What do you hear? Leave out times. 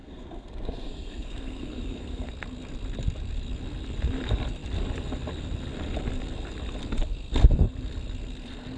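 Mountain bike ridden down a rough dirt trail.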